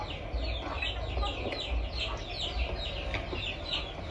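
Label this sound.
chirping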